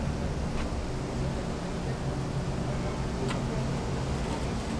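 Oil bubbling and hissing in a deep fryer over a steady hum of kitchen equipment, with two light clicks as a battered hot dog on a wooden stick is lifted out and set on the steel draining rack.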